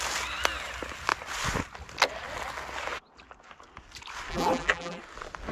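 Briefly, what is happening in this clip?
Rustling handling noise from a fishing rod and reel being worked at the water's edge, with many sharp clicks scattered through it.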